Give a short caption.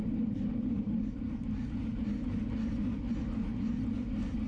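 Wind rushing over an action camera's microphone on a road bicycle at sprint speed, about 35 mph, mixed with tyre noise on the asphalt: a loud, steady low rush.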